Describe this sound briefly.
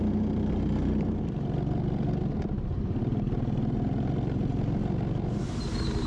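Motorbike engine running as the bike rides along a road.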